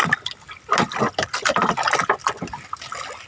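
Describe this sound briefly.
Irregular splashing and sloshing of sea water as a wet kitang longline is hauled by hand into a small fishing boat.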